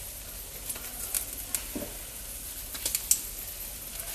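Meat, sausage and sardines cooking on a charcoal grill: a faint sizzle broken by scattered, irregular crackles and pops.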